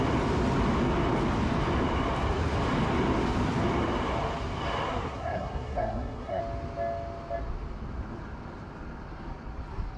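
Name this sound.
level crossing bell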